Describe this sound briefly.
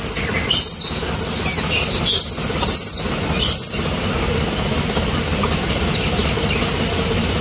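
A run of shrill, high-pitched animal calls.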